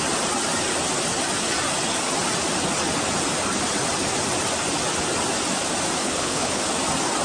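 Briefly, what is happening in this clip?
Waterfall running steadily: a constant rush of water falling into a pool.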